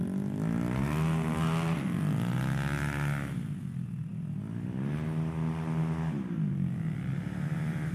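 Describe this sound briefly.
Tuned Yamaha Mio scooter with a bored-up 150cc single-cylinder engine, revved up and let off again and again as it accelerates and brakes through tight cone corners.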